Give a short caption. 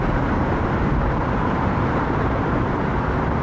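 Steady road traffic on a city street: a continuous noise of passing vehicles, with no single event standing out.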